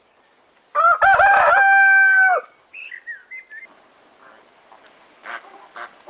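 A rooster crowing once, loud: a rising call held level for about a second and a half that breaks off abruptly. A few faint short chirping calls follow.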